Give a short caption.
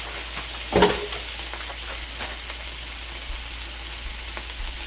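Onions sizzling steadily in butter in a skillet on the stove, cooking down.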